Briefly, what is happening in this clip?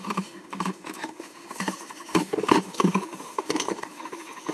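Stainless steel saucepan being rinsed under a running tap in a stainless steel sink: irregular metallic clanks and knocks of the pan against the sink, with splashing water and a steady low hum underneath.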